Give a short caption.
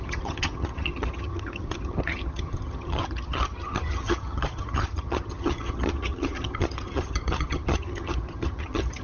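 Close-miked eating sounds: chewing shrimp in a chili sauce, and utensils scraping the sauce across a ceramic plate, with a dense run of small clicks and smacks over a steady low hum.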